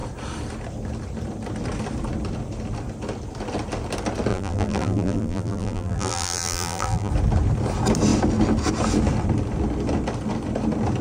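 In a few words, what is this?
thunder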